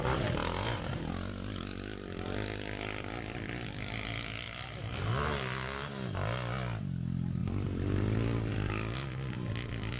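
Motocross dirt bike engines revving up and down repeatedly as the bikes ride the track, rising and falling in pitch with the throttle.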